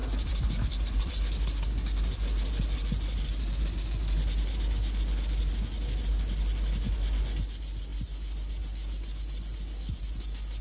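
Pencil scratching across paper in quick sketching strokes, over a low hum. The scratching softens from about seven seconds in.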